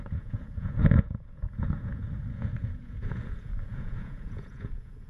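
Wind buffeting the GoPro's microphone as an uneven low rumble, with one loud thump about half a second in.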